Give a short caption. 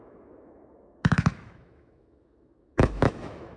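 A 500-gram, 20-shot RIAKEO Max Load #7 consumer fireworks cake firing shot after shot.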